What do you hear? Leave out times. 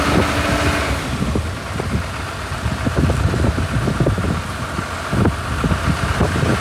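Lamborghini Champion 150 tractor's diesel engine running.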